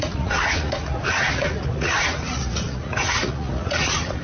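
A knife blade scraped in repeated strokes across the top of a wooden log chopping block, clearing it of fish scraps. Each stroke is a rasping scrape, about one a second.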